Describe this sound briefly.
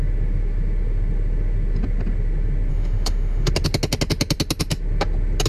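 Bucket truck's engine running steadily.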